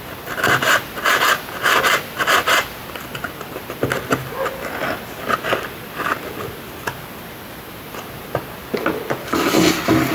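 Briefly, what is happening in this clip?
Cardboard-on-cardboard handling of a homemade cardboard M3A1 grease gun.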